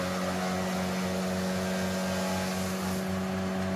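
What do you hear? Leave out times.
John Deere 3350 tractor's diesel engine running steadily at working speed, driving a PTO forage chopper that is being fed green grass stalks.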